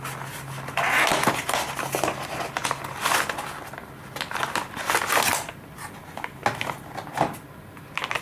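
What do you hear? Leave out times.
Paperboard box and plastic packaging being handled: stretches of rustling and scraping, with many separate sharp clicks and taps of plastic in between.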